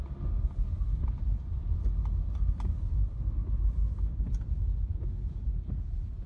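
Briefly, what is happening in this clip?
Car heard from inside the cabin.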